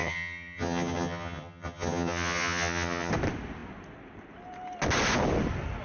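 Fireworks display: a quick run of loud shell bursts, with a short falling whistle at the start, a dense barrage of explosions lasting over a second about one and a half seconds in, and one more loud blast about four and a half seconds in.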